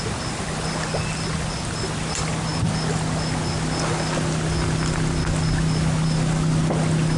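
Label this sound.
cricket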